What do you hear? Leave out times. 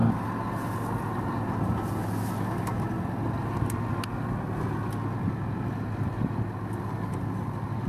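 Tractor diesel engine running at steady high revs under load, hauling a loaded trailer through deep mud.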